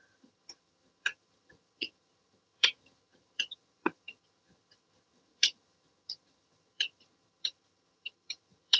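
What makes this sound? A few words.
clicks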